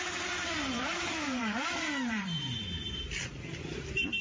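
Sport motorcycle engine revved in quick throttle blips, the pitch jumping up and sagging back about four times, the last time falling away slowly to a low idle about two and a half seconds in. It goes quieter for about a second and a half, then is revved once more near the end.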